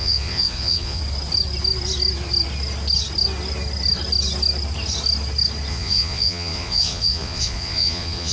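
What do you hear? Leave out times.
Steady insect chirping.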